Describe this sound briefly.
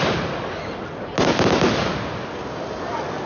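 Aerial firework shells bursting with sharp bangs.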